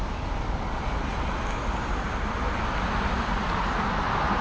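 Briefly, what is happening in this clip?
Street traffic: a steady low rumble of road noise.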